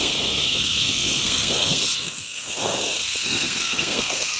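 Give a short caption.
Zip-line trolley pulley running fast along a steel cable.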